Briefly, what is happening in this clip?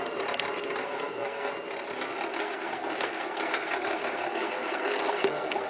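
BLUEROCK MWS-808PMO motorized wire stripper running: its 1 HP electric motor and gear drive turn the top cutting roller and bottom feed roller as thick stranded THHN copper cable is fed through. Steady mechanical clatter.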